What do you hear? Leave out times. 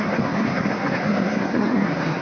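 Miniature 7¼-inch gauge steam train running along the track: a steady rolling noise of the locomotive and passenger cars on the rails.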